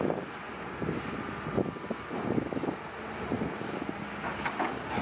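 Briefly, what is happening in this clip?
Caterpillar 320CL long-reach excavator's diesel engine running under hydraulic load while digging.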